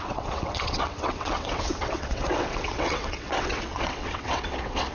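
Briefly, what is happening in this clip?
Several people chewing and crunching mouthfuls of fresh leaf wraps (ssam) with duck bulgogi and raw onion: a run of many short, crisp crunches and bites, picked up close.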